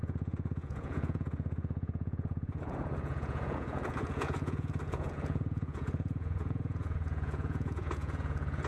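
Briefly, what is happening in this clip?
Motorcycle engine running steadily while the bike is ridden over a rough dirt track, with rattling and wind rush on the microphone coming and going over it.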